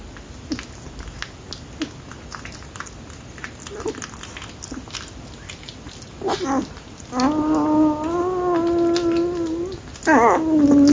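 Newborn Weimaraner puppy crying: after several seconds of faint small clicks, it gives two long whining cries in the second half, each starting with a short sliding squeak and then held at a steady pitch.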